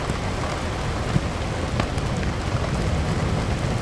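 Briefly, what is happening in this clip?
Steady rainfall: an even hiss with a few sharp drop ticks now and then.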